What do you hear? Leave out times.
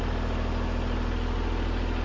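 Mahindra tractor's diesel engine running steadily while it loads sawmill slabs with its forks.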